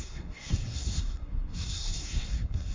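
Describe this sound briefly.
Electric angle grinder with a sanding disc running steadily against the steel blade of a sugarcane machete, grinding and smoothing its surface.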